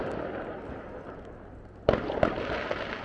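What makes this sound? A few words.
fireworks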